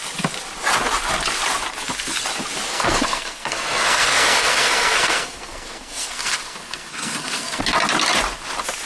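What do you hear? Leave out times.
Hard plastic storage cases being handled and slid into place on a floor mat.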